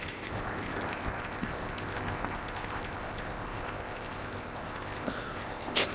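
Rain falling steadily, an even hiss flecked with small drop ticks, with one sharper click about five and a half seconds in.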